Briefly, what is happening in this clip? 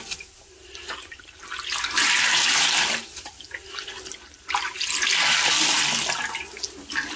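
A porous sponge squeezed and wrung in a metal bowl of rinse water, water gushing and splashing out of it in three long squeezes.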